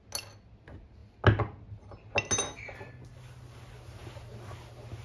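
Metal hand tools clinking and knocking against each other and the wooden workbench as they are picked up, a few sharp clanks in the first three seconds. After that comes a steady rubbing hiss of a cloth rag wiping the bench top.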